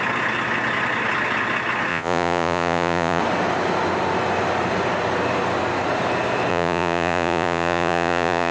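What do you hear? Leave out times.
A JNR KiHa 12 diesel railcar's DMH17 diesel engine idling steadily at the platform.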